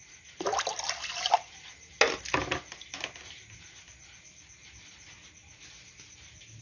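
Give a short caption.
Water poured over raw rice in a woven bamboo steaming basket, in two splashy pours.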